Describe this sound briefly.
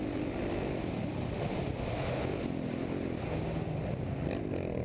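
Motocross dirt bike engine at full race pace, heard close up from the rider's helmet. Its pitch climbs and drops over and over as the throttle opens and closes through jumps and corners, with rushing noise underneath.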